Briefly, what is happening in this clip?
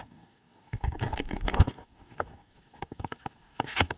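Neoprene wetsuit rubbing and brushing against a body-worn action camera as canyoning gear is taken off.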